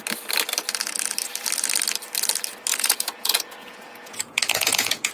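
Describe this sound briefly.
A metal spoon and a silicone spatula clicking and scraping against glass mixing bowls as thick cream is stirred.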